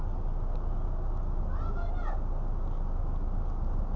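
A young child's high-pitched call, rising and then falling, about two seconds in, over a steady low rumble.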